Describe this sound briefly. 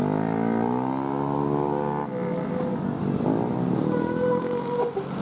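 Road vehicles driving up a bend on a hill road.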